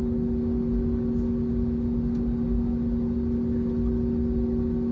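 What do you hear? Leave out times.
Steady cabin noise of an Airbus A320neo with its engines running: a constant hum of two steady tones over an even low rumble.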